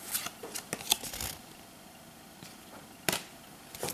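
Pokémon trading cards being handled and sorted by hand: light clicks and flicks of card stock, several in quick succession at first, then one sharper snap a little past three seconds in.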